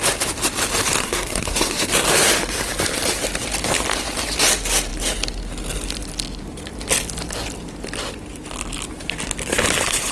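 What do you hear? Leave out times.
Oil-stained brown paper packet being opened, shaken out and handled, its paper crinkling and crackling in a long run of irregular rustles.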